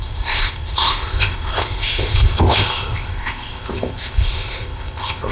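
Pages of a hardback book being turned by hand: faint paper rustles and soft flicks several times over, loudest about two to two and a half seconds in.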